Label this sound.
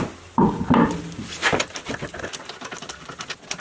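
torque wrench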